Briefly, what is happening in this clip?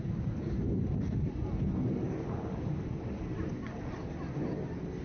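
Outdoor ambience: wind rumbling on the microphone, swelling and fading, with indistinct voices in the background.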